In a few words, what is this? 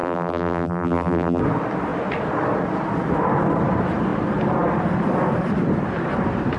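airplane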